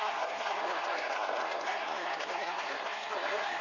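A large audience applauding steadily, with some voices mixed into the clapping.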